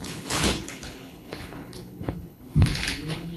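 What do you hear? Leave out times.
Clothes and plastic packaging bags being handled.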